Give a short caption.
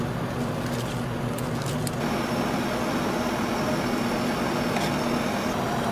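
Steady machine hum and hiss.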